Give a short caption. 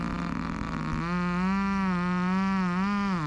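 Chainsaw engine running at high revs.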